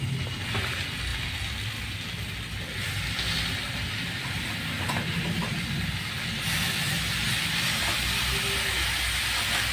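Wet raw chicken pieces sizzling as they go one by one into hot oil and onion-tomato masala in a kadhai. The sizzle grows louder in steps, about two and a half and about six and a half seconds in, as more pieces go in.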